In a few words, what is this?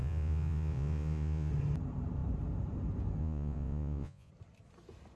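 pickup truck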